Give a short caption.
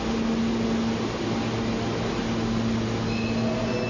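Steady rush and hum of R160 subway cars standing in the station with their doors open: the cars' air-conditioning and auxiliary equipment are running, with a constant low hum under an even noise.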